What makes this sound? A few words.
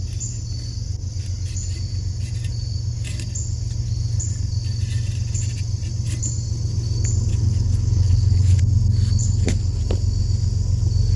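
insects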